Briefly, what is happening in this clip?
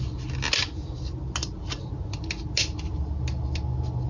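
Plastic Mr. Potato Head parts being handled and pressed into the hollow plastic potato body: scattered sharp clicks and knocks with stretches of scraping and rubbing, over a low steady hum.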